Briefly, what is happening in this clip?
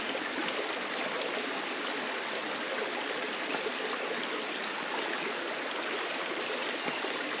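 A stream flowing steadily: an even, continuous rush of running water.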